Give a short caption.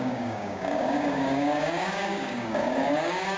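Tuned two-stroke scooter engine (Puch Zip with a Polini EVO air-cooled cylinder and Hebo Racing expansion exhaust) revved up and down several times.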